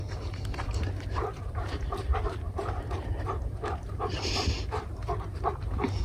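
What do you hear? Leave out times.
A dog panting steadily in quick, even breaths.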